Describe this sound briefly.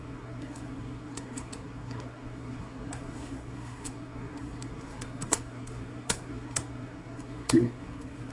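Screwdriver turning small screws down into a spinning reel's body: scattered light clicks and scrapes over a steady low hum.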